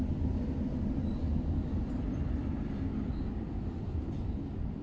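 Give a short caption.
Paris Métro train running through a tunnel, heard from inside the carriage.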